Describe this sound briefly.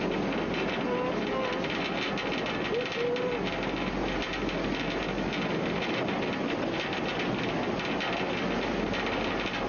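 Small mine tour train riding through a rock tunnel.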